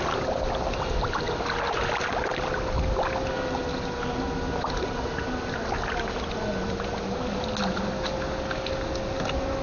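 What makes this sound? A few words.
water splashing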